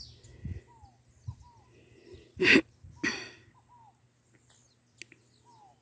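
A helmeted guineafowl hen gives a harsh two-note call about two and a half seconds in, with faint short bird chirps scattered around it. A guineafowl hen calling like this is taken as a sign that she has a nest with eggs nearby.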